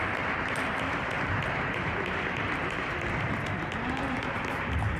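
Table tennis balls clicking off bats and tables from several tables at once: many irregular, overlapping clicks over a steady hiss.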